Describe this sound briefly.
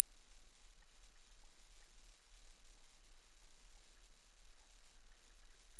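A steady, high-pitched pure sine-wave test tone at 11,082 Hz, with no change in pitch or loudness.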